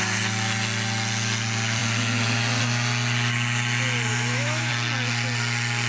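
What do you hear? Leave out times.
Powered parachute trike's engine and pusher propeller running at idle.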